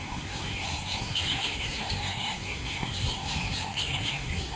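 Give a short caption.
Many birds chirping at once, a dense chorus of short calls that starts suddenly and goes on without a break, over a low steady rumble.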